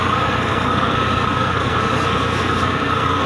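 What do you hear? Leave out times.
Tractor diesel engines running steadily at idle.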